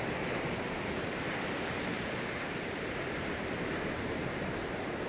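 Sea surf: waves breaking and washing up a sandy beach in a steady rushing noise.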